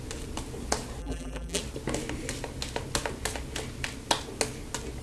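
Boar-bristle shaving brush working lather onto the face and neck, making a run of faint, uneven wet clicks and pops, about three a second.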